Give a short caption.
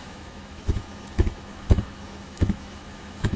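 Computer keyboard typed on slowly, about a dozen separate key clicks at an uneven pace, each with a soft thud.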